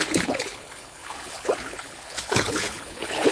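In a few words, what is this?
footsteps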